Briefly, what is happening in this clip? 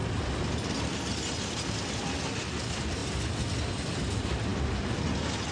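Empty KSAA log wagons of a freight train rolling past, their wheels clattering over the rails with recurring bursts of higher-pitched rattle.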